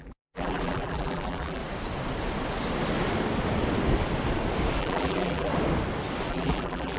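Sea surf surging and washing over coastal rocks in a dense, steady rush. It starts suddenly just under half a second in, after a brief moment of dead silence.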